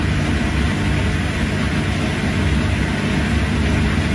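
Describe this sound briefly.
Bosch Series 6 i-DOS front-loading washing machine tumbling wet laundry during the wash: a steady drum-motor hum with the heavy load turning over in the drum, without pauses.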